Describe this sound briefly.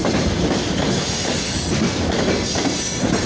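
Loaded freight wagons of a freight train rolling past at close range, a steady loud rumble with the wheels clattering over the rail joints.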